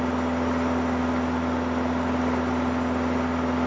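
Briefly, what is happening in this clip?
Steady drone of a Morane-Saulnier MS.880B Rallye's four-cylinder Continental O-200 engine and propeller in cruise, heard inside the cockpit with a constant hum and a rush of air. It holds one unchanging pitch and level throughout.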